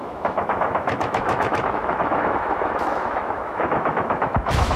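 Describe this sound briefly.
Rapid bursts of machine-gun fire.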